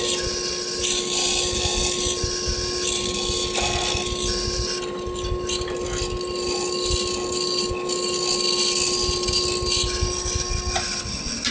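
Hollow-chisel mortiser running, its motor giving a steady hum and whine while the square chisel and auger are pulled down again and again into walnut, each plunge a burst of rasping cutting noise. The motor sound stops shortly before the end.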